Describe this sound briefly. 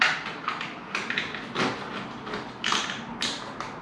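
Irregular taps, clicks and short scrapes of plastic glazing packers being worked into a UPVC window frame.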